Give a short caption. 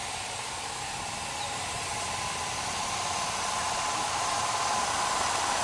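A group of dual-sport motorcycles rides toward the listener on a dirt road, led by a Suzuki DR650. The engine noise grows steadily louder as they near.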